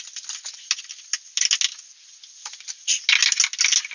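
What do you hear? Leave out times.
A decorative wooden panel being handled and pressed against a plywood fireplace front: light knocks, taps and rattles of wood on wood.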